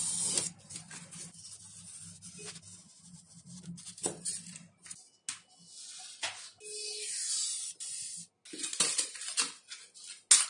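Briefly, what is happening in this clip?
Snap-off craft knife blade drawn through 5 mm XPS foam sheet along a steel ruler.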